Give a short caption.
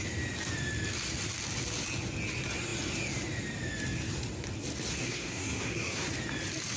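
Dry plant stalks and leaves rustling and snapping in scattered sharp crackles as dried-out plants are pulled up by hand, over a steady low rumble.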